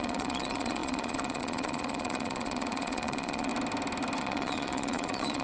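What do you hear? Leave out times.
Film projector running with a steady whirr and fast, even clicking.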